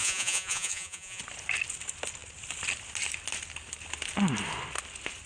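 Dry brush, twigs and dead grass crackling and snapping irregularly as a person pushes through them close to the ground.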